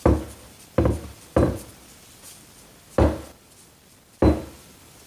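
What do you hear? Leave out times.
Strokes of 00 steel wool scrubbing a freshly cold-blued shotgun barrel, with the barrel knocking on the bench.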